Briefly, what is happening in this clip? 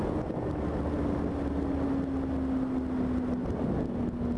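A 2003 Kawasaki ZX-6R 636's inline-four engine running at steady cruising revs, with heavy wind rush on the helmet microphone.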